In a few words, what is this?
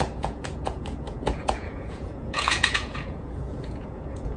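clicks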